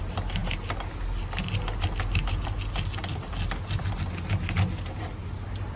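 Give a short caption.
Kitchen knife slicing kernels off a corn cob stood on end on a wooden cutting board: a fast, irregular run of small clicks and crackles as the kernels snap off and patter onto the board.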